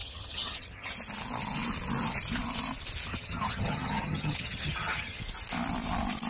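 A flock of sheep on the move, several of them bleating repeatedly in short calls.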